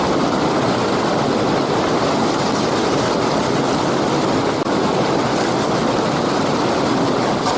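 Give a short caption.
Steady rush of a nearby stream running under the whole scene.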